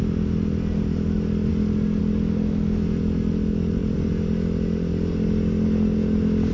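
Motorcycle with an aftermarket TZM Project exhaust running at a steady cruising speed, the exhaust note holding an even pitch.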